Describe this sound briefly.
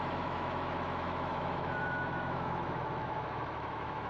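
Diesel tractor engines running steadily, working the hydraulic lift that tips loaded soil trailers.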